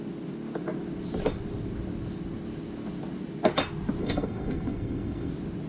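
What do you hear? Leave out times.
Scattered light clicks and clinks of a metal splicing fid and hand tools knocking together and on a plastic cutting board as Dyneema rope is worked through the fid.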